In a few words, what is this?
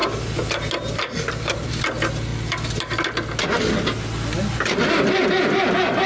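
engine starter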